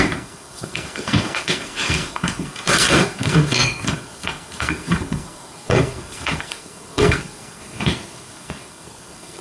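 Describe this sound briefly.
A white ceramic bowl and a black plastic elevated dog bowl stand being handled and fitted together.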